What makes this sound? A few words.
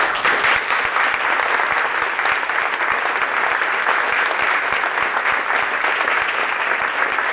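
audience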